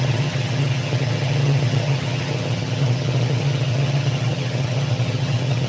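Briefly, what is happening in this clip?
Steady drone of a Beechcraft Baron B55's twin piston engines and propellers in cruise, heard inside the cabin: an even low hum with a few fainter, higher steady tones above it.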